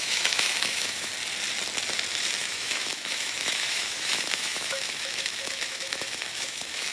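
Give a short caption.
Bite-sized chicken pieces sizzling steadily in a nonstick frying pan as they are stirred with a spatula; the chicken is cooked through and browning.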